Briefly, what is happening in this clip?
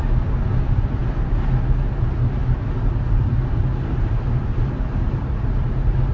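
Steady low rumble of engine and road noise inside a moving car's cabin.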